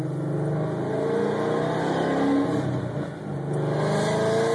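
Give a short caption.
Ford Mustang GT's 5.0-litre V8 accelerating through the gears, heard from inside the cabin. The engine note climbs in pitch in each gear and drops briefly at each upshift, with the shifts coming at about 3,750 rpm.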